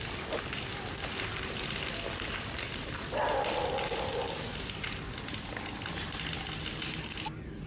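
Crackling and rustling of dry leaf litter, a dense patter of small clicks, with a louder, lower rustle for about a second from three seconds in. Near the end the sound cuts abruptly to a duller background.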